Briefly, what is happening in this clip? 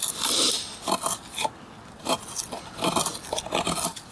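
A Lionsteel SR-1 knife's D2 steel blade cutting into a wooden board in repeated forceful strokes, giving irregular sharp cracks and scrapes as the edge bites and wood chips break away.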